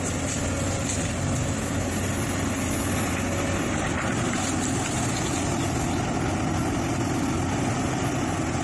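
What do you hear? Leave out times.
Sumitomo SH350HD crawler excavator's diesel engine running steadily under load while it clears brush, with a few sharp snaps and knocks.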